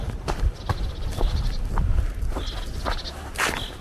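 Footsteps of a person walking outdoors, a run of short soft steps about every half second, with one louder brief crunch about three and a half seconds in.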